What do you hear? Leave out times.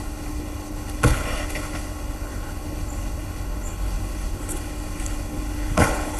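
A camping axe chopping into the trunk of a dead pine.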